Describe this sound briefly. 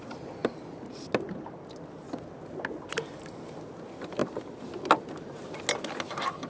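Light clicks and knocks of fishing gear handled aboard a kayak, scattered irregularly.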